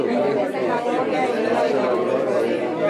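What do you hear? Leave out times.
Congregation reading a Bible verse aloud together in Spanish: many voices overlapping in a large, echoing hall.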